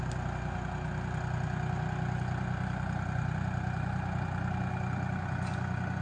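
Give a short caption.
Massey Ferguson 1840E compact tractor's diesel engine running steadily at a constant speed, with no revving or sudden changes.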